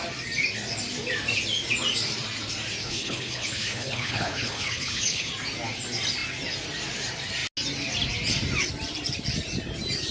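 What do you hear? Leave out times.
Many caged birds chirping, tweeting and squawking at once: a dense, overlapping chorus of short high calls, with a low murmur of voices underneath.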